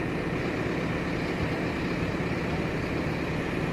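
A crane's engine running steadily while it holds a heavy suspended load, an even, unbroken engine hum.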